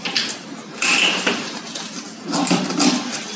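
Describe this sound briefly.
Hands picking at and tearing open the plastic cap seal of an 18.9-litre water bottle: scattered plastic clicks and crinkling scrapes.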